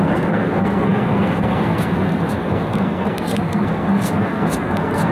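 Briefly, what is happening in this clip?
Kitchen knife cutting raw green mango held in the hand: a run of short, crisp irregular clicks as the blade bites through the firm flesh and pieces drop into a steel plate. Under it, a steady background rumble.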